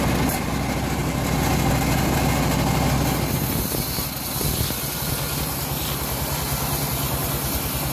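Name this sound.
bandsaw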